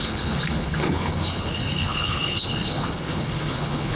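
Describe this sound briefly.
Dry palm-leaf strips rustling and crackling in irregular clicks as they are handled and woven by hand, with birds chirping now and then in the background.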